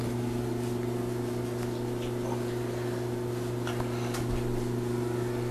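A steady low electrical hum, with a few faint knocks and rustles about four and four and a half seconds in.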